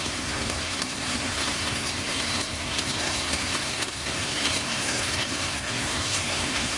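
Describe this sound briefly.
Sliced pork and onions sizzling in a frying pan as they are stir-fried with chopsticks, a steady hiss.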